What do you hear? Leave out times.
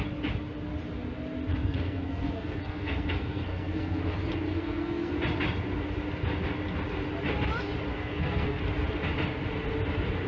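Keikyu 1500 series electric train running, heard from inside the driver's cab.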